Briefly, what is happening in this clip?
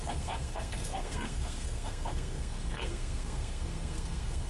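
Domestic pig grunting in short grunts.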